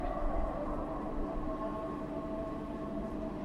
Ramallah, Palestine - friday afternoon outside 2
recorded on zoom H2